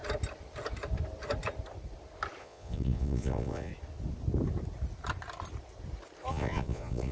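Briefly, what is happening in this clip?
Mechanical clicking and rattling of hand tools working on the small engine of a water-swamped mud mower.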